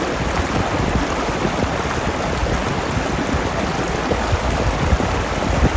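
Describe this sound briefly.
A small mountain stream running between snow and ice banks: a steady, even rush of water.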